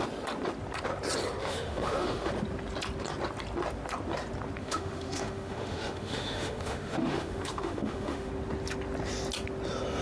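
Close-up eating sounds from two people eating fried chicken and rice with their hands: irregular biting, wet chewing and mouth clicks. A steady faint hum runs underneath.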